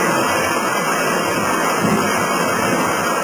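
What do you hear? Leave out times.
Historic belt-driven frame saw and its drive belts running, powered by an old electric motor: a steady, dense mechanical clatter with occasional sharp knocks.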